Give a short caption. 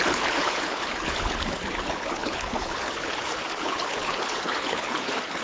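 Swift river current rushing and gurgling close to the microphone, a steady wash of flowing water.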